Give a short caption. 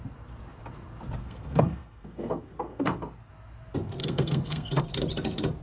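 A jumble of irregular knocks and thuds with low rumbling.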